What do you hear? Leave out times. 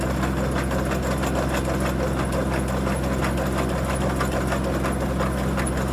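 Mini-tractor engine running steadily, powering a hydraulic motor that turns a 200 mm earth auger boring into the soil.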